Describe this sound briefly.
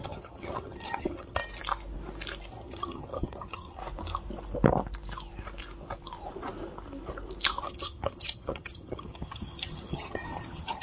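Close-miked biting and chewing of soft, fluffy shaved ice dusted with matcha and milk powder: irregular crunches and crackles, with louder bites now and then.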